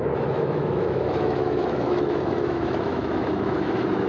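Formation of twin-engine DC-3/C-47-type transports flying by, their radial piston engines and propellers making a loud, steady drone.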